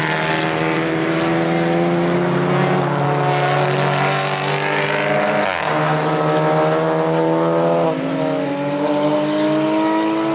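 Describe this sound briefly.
Porsche 991.2 GT3 R race cars' 4.0-litre naturally aspirated flat-six engines at full throttle on track. The pitch climbs through each gear and drops suddenly at the upshifts.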